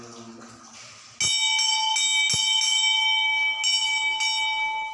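Temple bell rung repeatedly, starting about one and a half seconds in: sharp metallic strikes every half second or so, each ringing on into the next.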